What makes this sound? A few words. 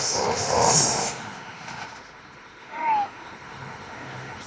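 string trimmer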